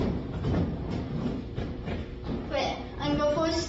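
Soft, irregular thumps of a gymnast's feet on the floor mats as she attempts a switch leap, then a girl's high voice in the last second or so.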